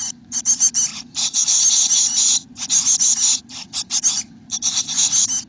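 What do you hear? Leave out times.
Scratchy rustling inside a chickadee nest box, high and hissy, cutting in and out many times.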